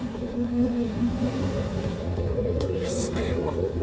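Luth & Rosén traction elevator running: a steady hum from the drive heard inside the car, whose tone shifts about halfway through. A short whisper-like hiss with a few faint clicks comes about three seconds in.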